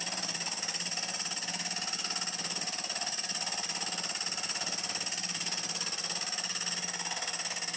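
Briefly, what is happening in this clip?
Bench milling machine running with a boring head cutting a curved saddle into a small metal cylinder block, a steady whine of motor and spindle with the cutter working the metal.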